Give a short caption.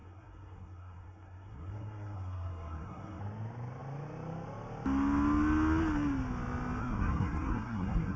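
Motorcycle engine and road noise from a helmet camera, across several cut-together clips. A loud stretch gives way to a quieter steady run.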